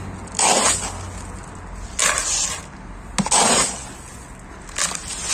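Granular bonsai substrate poured from a scoop into a plastic training tray, four pours, each a sudden gritty rattle that trails off within about half a second.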